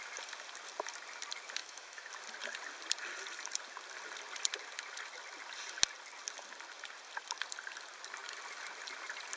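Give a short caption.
Underwater sound picked up by a submerged camera over a coral reef: a steady watery hiss scattered with many sharp clicks.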